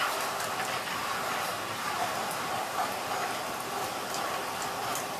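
Steady hiss of a steaming saucepan of boiling pasta and a pan of sausages cooking, with a few faint clicks of the spoon against the saucepan as the pasta is stirred.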